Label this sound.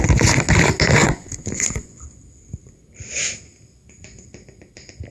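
rustling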